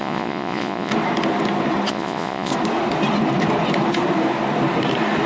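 Light clicks and taps of a micro-USB cable plug being handled and pushed into the port of a Creative Sound BlasterX G6 external sound card, a dozen or so scattered clicks, over a steady background hum.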